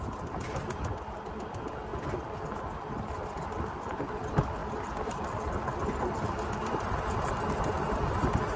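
Kandi six-passenger 48-volt electric golf cart driving at about 31 mph on pavement: steady tyre and wind noise from the GTW off-road tyres, with a steady whine, slowly growing louder. One light knock about halfway through.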